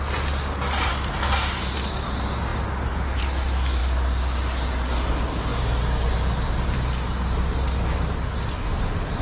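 Aerosol spray paint can hissing as it lays down a line, in long strokes with a few short breaks in the first half, over a steady low rumble.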